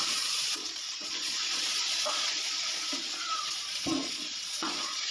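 Cauliflower florets sizzling steadily in hot mustard oil in a non-stick kadai as a slotted spatula lifts them out, with a few light knocks of the spatula against the pan.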